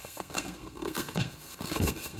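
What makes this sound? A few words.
cardboard box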